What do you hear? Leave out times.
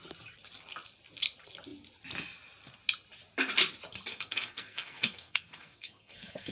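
People chewing rice and curry eaten by hand, with irregular sharp mouth clicks and fingers mixing food on plates.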